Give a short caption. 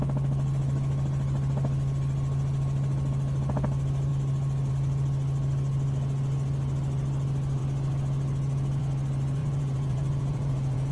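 Helicopter heard from on board: a loud, steady engine and rotor drone with a strong low hum.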